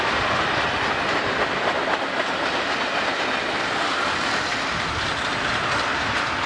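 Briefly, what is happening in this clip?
Freight train cars rolling past at speed close to the track: a steady noise of steel wheels on rail with repeated clicking of wheels over the rail joints.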